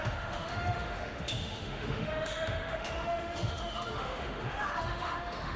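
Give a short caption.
Live basketball in a gym: a basketball bouncing on the hardwood court and other short knocks from play, over an indistinct hubbub of spectators' voices echoing in the hall.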